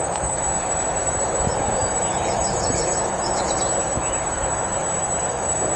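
Muffled hoofbeats of a ridden horse cantering on soft sand arena footing, under a steady background hiss. A few quick high chirps about two and a half to three and a half seconds in.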